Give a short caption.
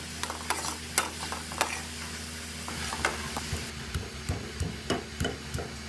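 A metal spoon scraping and clinking against a metal wok as minced garlic and belacan are stirred and sautéed, with many sharp clicks and scrapes.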